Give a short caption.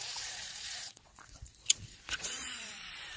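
Fishing reel during a cast and retrieve.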